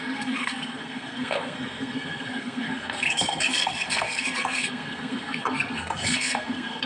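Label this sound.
stirring spoon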